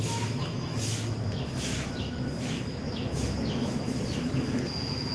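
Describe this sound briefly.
Outdoor garden ambience.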